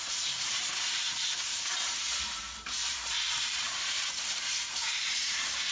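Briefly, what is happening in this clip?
Fiber laser pipe-cutting machine cutting a square metal tube: a loud, steady hiss from the cutting head, with uneven surges in strength.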